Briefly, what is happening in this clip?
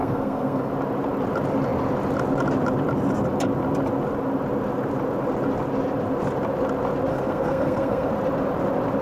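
Steady engine hum and road noise inside a car's cabin while driving at speed on a highway, with a few brief sharp clicks.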